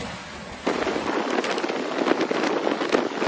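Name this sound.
ocean waves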